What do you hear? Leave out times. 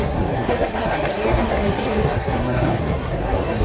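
Karaikal Express coaches running at high speed, heard from an open coach door: a steady rumble of wheels on rail with clickety-clack over the joints.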